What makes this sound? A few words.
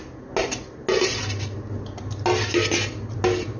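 cookware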